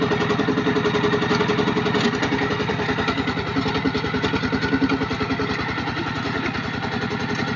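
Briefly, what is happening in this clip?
Two-wheel walking tractor's single-cylinder diesel engine running steadily with an even firing beat as it works through scrub, its level swelling and easing a little as the load changes.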